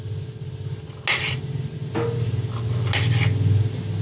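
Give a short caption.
Knife slicing a peeled kiwi into rounds on a ceramic plate.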